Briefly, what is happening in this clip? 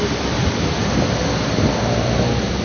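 Steady wind noise on the microphone over a low engine rumble.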